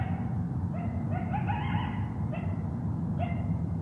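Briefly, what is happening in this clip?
Coyotes yipping and howling: a run of short rising yelps and wavering howls, a pause.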